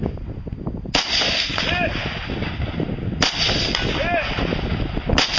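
Rifle shots fired downrange: a single shot, then two quick pairs. Between the shots come three short rising-and-falling calls.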